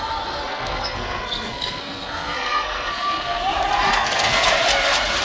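A basketball bouncing on a hardwood gym floor during play, with voices calling out across an echoing hall. The knocks come thick and fast in the second half.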